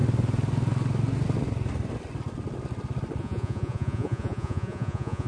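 Motorcycle engine running steadily with an even, low pulsing thrum, easing off a little about two seconds in.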